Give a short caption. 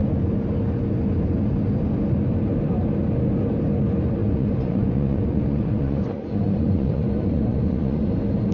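Steady jet engine and airflow roar heard inside an Airbus A320's cabin during descent on approach.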